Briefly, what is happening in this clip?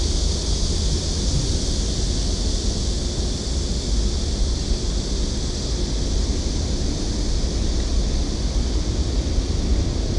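Wind buffeting the microphone as a low rumble over a steady high hiss.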